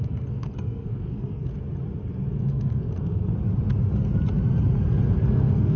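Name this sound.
jet engine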